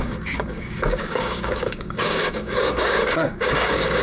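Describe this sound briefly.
Hands rubbing seasoning into raw soft-shell crabs on a plastic cutting board: a run of soft scraping and rubbing noises.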